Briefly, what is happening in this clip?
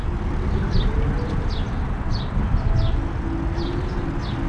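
Wind buffeting the microphone of a camera on a moving bicycle, a steady low rumble.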